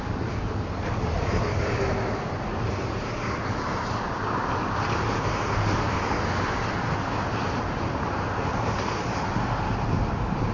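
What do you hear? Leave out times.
Steady low engine drone of a passing motorised inland cargo barge, over the rush of its bow wave and wind buffeting the microphone.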